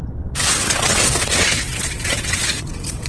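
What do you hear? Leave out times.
Aluminium foil being scrunched and crumpled by hand around a garlic bulb.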